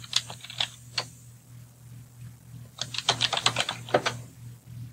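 Typing on a computer keyboard: a few separate keystrokes in the first second or so, then a quicker run of keystrokes about three seconds in, faint over a low steady hum.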